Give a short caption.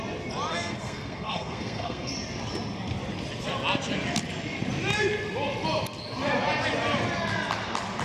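Players shouting and calling out, echoing in a large indoor hall.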